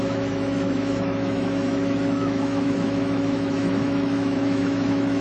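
Motor of a powered river canoe running at a steady speed, giving a steady, even hum.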